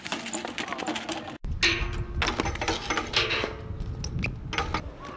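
BMX bike riding on concrete: tyres rolling with frequent clicks, knocks and rattles from the bike. There is a short break about one and a half seconds in, then a sharp loud knock.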